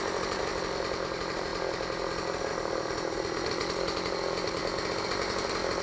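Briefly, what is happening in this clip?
Petrol chainsaw running steadily with its howl, heard from a worker felling trees.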